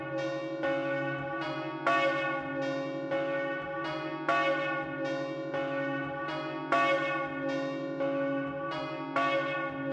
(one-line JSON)
{"title": "Rue de l'Église, Longny les Villages, France - Longny-au-Perche au Perche - Église St-Martin", "date": "2020-02-20 10:30:00", "description": "Longny-au-Perche au Perche (Orne)\nÉglise St-Martin\nLe Glas", "latitude": "48.53", "longitude": "0.75", "altitude": "169", "timezone": "Europe/Paris"}